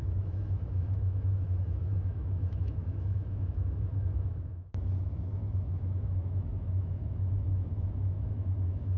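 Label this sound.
vehicle cabin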